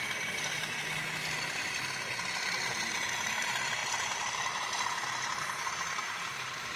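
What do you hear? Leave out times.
HO-scale model diesel locomotive and its passenger coaches running along the track: a steady whirr of motor and wheels on rail with a faint whine.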